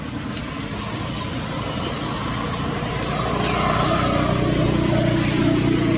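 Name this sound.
vehicle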